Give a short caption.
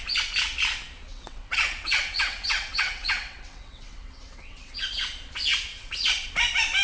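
Chachalaca calling.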